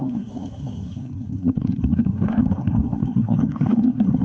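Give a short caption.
Underwater sound picked up through a camera housing.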